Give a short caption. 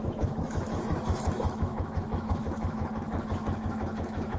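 Small boat engine running steadily at low speed with an even, rapid beat.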